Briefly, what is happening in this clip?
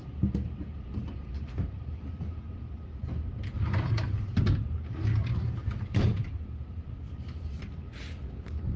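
Wooden buffet cabinet being handled: its doors and drawers opening and closing with scattered knocks and clacks.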